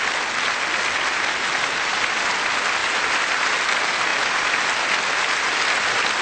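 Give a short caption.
Theatre audience applauding.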